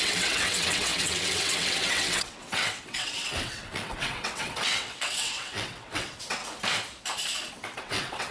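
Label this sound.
bobbin winder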